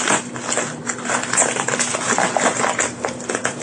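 Wrapping paper and tissue paper rustling and crackling as a small gift is torn open by hand, with irregular crinkles and one sharper crack about a third of a second in.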